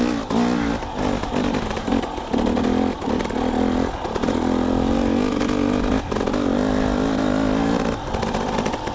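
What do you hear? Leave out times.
KTM enduro dirt bike engine running while being ridden, its revs rising and falling with the throttle.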